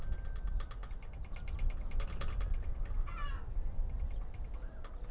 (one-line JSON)
{"title": "Village Atmosphere, Inwałd, Poland - (762 XY) Trembling lamppost", "date": "2021-04-24 13:35:00", "description": "Stereo recording of a distant village atmosphere from a perspective of a trembling lamppost on a windy day.\nRecorded with Rode NT4 on Sound Devices MixPre6 II.", "latitude": "49.87", "longitude": "19.41", "altitude": "308", "timezone": "Europe/Warsaw"}